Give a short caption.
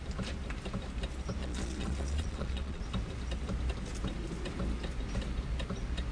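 Regular light ticking clicks, heard inside a car, over a steady low rumble.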